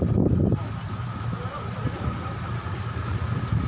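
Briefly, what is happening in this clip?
A vehicle engine idling close by.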